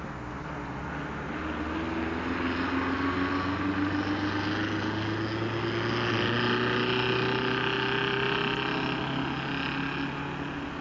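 Engine drone of a distant passing vehicle, rising slowly in pitch, swelling in the middle and easing off near the end.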